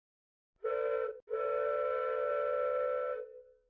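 A whistle-like steady chord sounding twice: a short blast, then a longer one that fades out near the end.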